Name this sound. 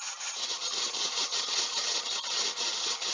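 welder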